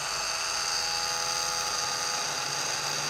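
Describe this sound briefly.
A 130-watt mains electric rotary motor, rated to 30,000 RPM, drives a home-made flexible-shaft porting tool with a diamond burr.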